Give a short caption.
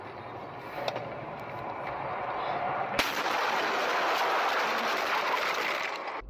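Car crash heard from the dashcam on a snowy road.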